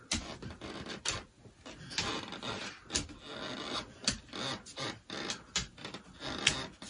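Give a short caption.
A dog's claws clicking and scratching on a hardwood floor, with fabric rubbing as it paws and drags a pillow.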